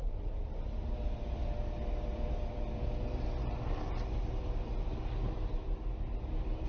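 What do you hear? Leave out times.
Chevrolet school bus engine running hard, heard from inside the cab over heavy road and rattle noise, its note rising and falling as the bus is driven around the track.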